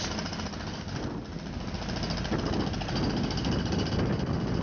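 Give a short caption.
Caterpillar 319C excavator's diesel engine running as it digs.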